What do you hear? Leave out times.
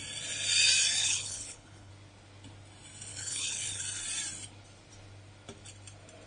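VG10 nakiri blade scraping across a wet #800 grit SUEHIRO New Cerax whetstone in slow single strokes.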